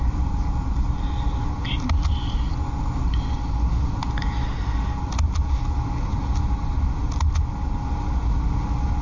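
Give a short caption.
Steady low rumble of room background noise, with a few sharp clicks scattered through it.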